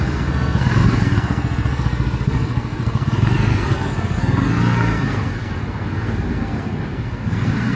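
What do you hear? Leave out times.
Outdoor road traffic.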